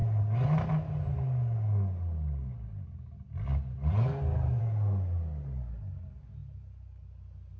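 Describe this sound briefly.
Audi RS3's turbocharged 2.5-litre five-cylinder engine, breathing through an AWE Track Edition cat-back exhaust, idling steadily after a cold start.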